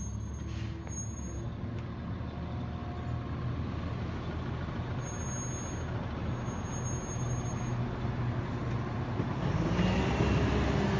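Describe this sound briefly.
Front-loader garbage truck's engine running as it moves slowly, its pitch rising and falling.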